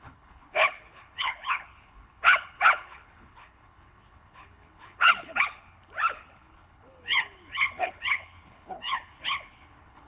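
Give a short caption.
Dog barking repeatedly: about a dozen short, sharp, high-pitched yaps, mostly in quick groups of two or three.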